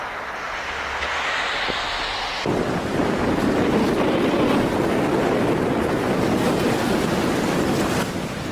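A steady hiss of outdoor ambience, then, about two and a half seconds in, a sudden change to choppy sea water washing over shore rocks, with wind buffeting the microphone.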